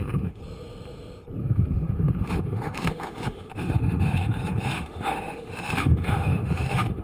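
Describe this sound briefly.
Hand scraper scraping compacted barnacle growth off a boat's keel underwater.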